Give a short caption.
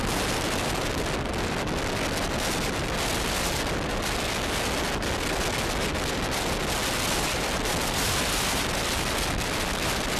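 Strong storm wind blowing across the microphone: loud, constant wind noise that covers everything else.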